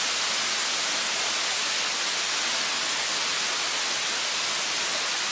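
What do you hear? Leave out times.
Tall, narrow waterfall pouring down a rock cliff.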